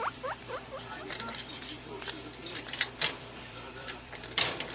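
Guinea pig moving about its wire cage: rustling bedding, light clicks and rattles of the cage, with a few short rising squeaks about half a second in. A sharper rustle comes near the end.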